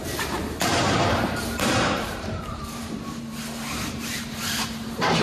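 Sheet-metal body panel being pushed into place by hand: two sharp metallic bangs about a second apart, each ringing briefly, then a louder scraping rub near the end.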